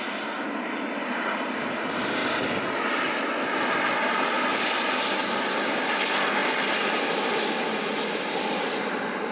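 Jet engine noise from a Boeing 777F freighter's GE90 engines as the aircraft rolls slowly past. It is a steady rumble with a high whine, swelling as the engine comes abreast and loudest about six and a half seconds in.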